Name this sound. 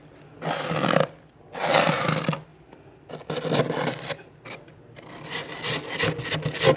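frost scraping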